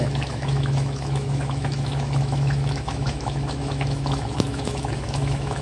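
Thick beef curry simmering in a wok, the sauce bubbling with many small pops and sputters over a steady low hum.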